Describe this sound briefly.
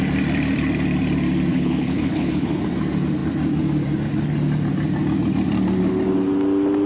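A 1000 hp Nissan Silvia's engine revving.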